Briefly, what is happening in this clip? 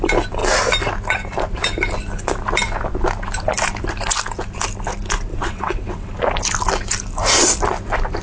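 Close-miked eating of fried noodles.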